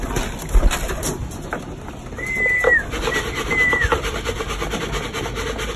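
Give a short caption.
Racing pigeons pecking barley grain from a wooden trough feeder, many small beak clicks.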